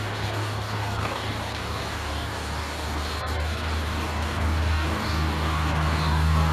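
Steady low hum of an engine running at a distance, growing louder in the second half as a higher, steady engine note joins it.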